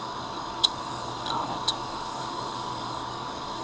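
Pencil drawing on paper: three short, light ticks about a second in and just before two seconds as the lead touches and moves on the sheet, over a faint steady hum.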